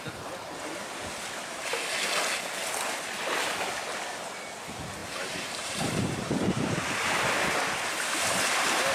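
Small waves washing onto a beach, the surf swelling and easing every few seconds, with wind rumbling on the microphone about five and a half to six and a half seconds in.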